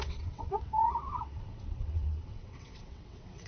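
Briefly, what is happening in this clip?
Chickens clucking: a few short clucks.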